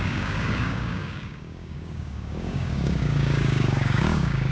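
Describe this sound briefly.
Dirt bike engines revving up and down as riders come through one after another, the throttle rising and falling.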